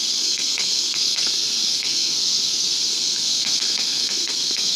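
Short clicks of the JBL PRV-175 marine radio's buttons, pressed a dozen or so times at an uneven pace while cycling through its source modes, over a steady high hiss.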